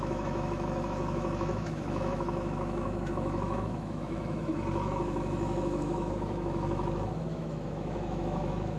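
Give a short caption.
JCB 3DX backhoe loader's diesel engine running steadily while the backhoe arm digs, with a few short knocks as it works the soil.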